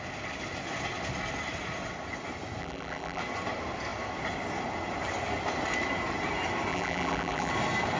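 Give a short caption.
Manx Electric Railway electric tramcar rolling slowly over station pointwork, its wheels clacking and knocking sharply over the rail joints and crossings.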